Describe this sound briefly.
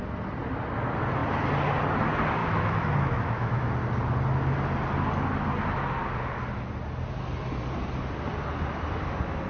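Road traffic: a vehicle passing.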